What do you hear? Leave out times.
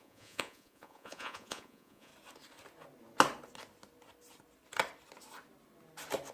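Hands handling a rigid cardboard smartphone box and its inner tray as it is worked loose: irregular clicks, taps and light scrapes of the cardboard.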